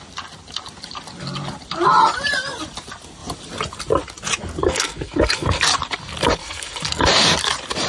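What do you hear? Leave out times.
A large boar eating raw carrots off the ground: crunching and chomping, with a few louder grunts.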